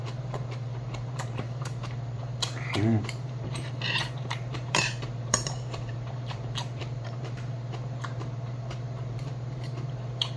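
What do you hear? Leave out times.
Mealtime eating sounds: a metal spoon clicking and scraping against a stainless-steel rice bowl now and then, with chewing, over a steady low hum.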